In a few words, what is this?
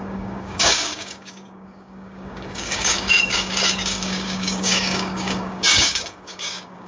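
rebar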